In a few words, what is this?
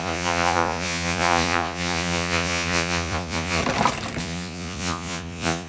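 vegetables in pan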